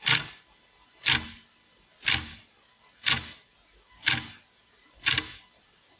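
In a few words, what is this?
hour meter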